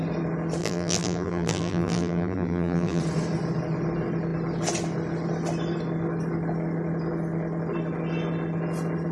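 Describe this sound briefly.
A steady low hum, with a few light clicks and taps as a paintbrush is worked in a plastic tub of glue.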